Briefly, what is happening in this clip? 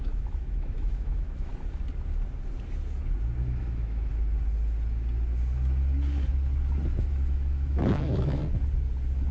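Jeep Gladiator Rubicon driving slowly over a rough dirt track: its engine runs with a steady low rumble, its pitch shifting a little as the throttle changes. Short knocks and rattles come through from the rough ground.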